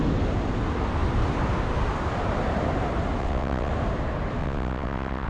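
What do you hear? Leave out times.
Wind rushing over the microphone during a paraglider flight.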